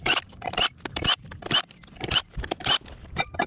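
A Ryobi cordless drill working a fastener at the centre of a compact track loader's wheel hub, run in short trigger bursts about every half second, with a quick rattle of clicks near the end.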